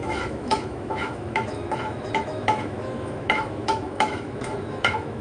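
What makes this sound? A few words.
spoon and pan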